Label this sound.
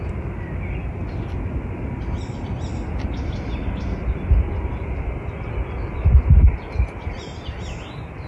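aircraft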